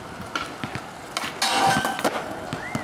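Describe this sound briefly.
Skateboards on a hard court: a run of sharp pops and board slaps from tricks and landings, over the rumble of wheels rolling.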